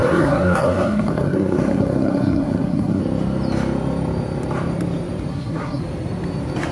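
A car engine idling steadily with a low, even hum that eases slightly over the seconds, with a few faint clicks on top.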